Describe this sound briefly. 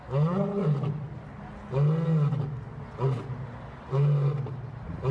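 Male African lion roaring.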